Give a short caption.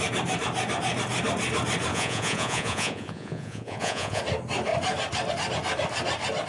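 Small hand file rasping in quick, rapid back-and-forth strokes along the edges of a styrene-skinned MDF model part, cleaning up its rough edges.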